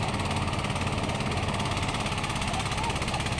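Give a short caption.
Portable engine-driven rice thresher running loud and steady while bundles of rice stalks are fed into it and threshed.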